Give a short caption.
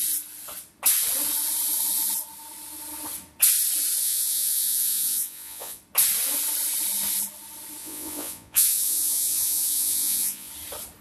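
Automatic spray gun of an SPD2500C CNC spraying machine hissing in about a dozen separate bursts, each starting and cutting off sharply, as it sprays passes of paint over a door panel. A low machine hum runs under most of the bursts.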